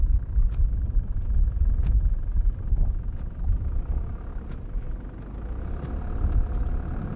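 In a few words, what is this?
car engine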